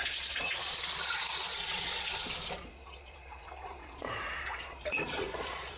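Water running hard from the spout of a three-handle tub/shower faucet, cut off about three seconds in. A lighter flow follows, with a sharp knock near the end as the handles are worked. The faucet is being run to test a freshly replaced seat and washers.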